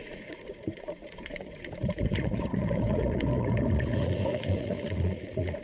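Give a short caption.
Scuba diver's open-circuit regulator breathing underwater: about five long bursts of exhaled bubbles gurgling past the microphone, with quieter inhalations between them in a slow, even rhythm.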